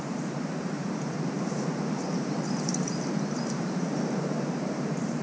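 Steady outdoor background noise with no distinct event, and a few faint high ticks around the middle.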